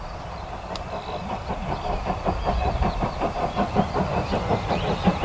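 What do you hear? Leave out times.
Steam locomotive approaching under power, its exhaust beats in a fast, even rhythm that grows steadily louder. Birds sing over it.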